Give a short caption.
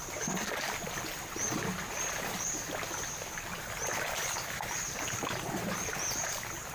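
Shallow water lapping and sloshing around a person wading, with a couple of louder swishes.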